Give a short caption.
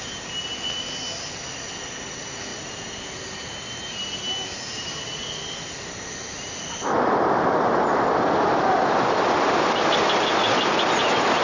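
Forest insects buzzing in steady high, slightly wavering tones.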